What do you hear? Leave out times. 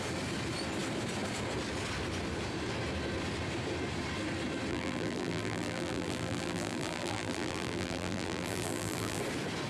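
Freight train of loaded steel-coil flatcars rolling past: a steady rumble of steel wheels on rail, with irregular clicks as the wheels cross rail joints.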